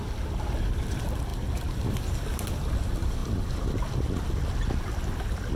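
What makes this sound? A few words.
creek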